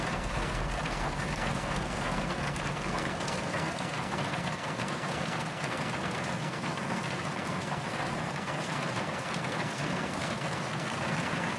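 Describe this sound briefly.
Steady rain, a dense patter of many drops hitting hard surfaces.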